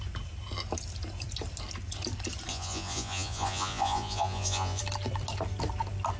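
Low-fat milk poured from a carton into a glass jar of oats: a stream of liquid with small splashes and short bubbling blips, over a steady low hum.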